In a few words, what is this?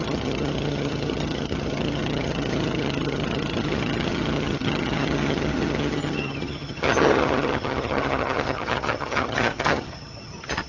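tractor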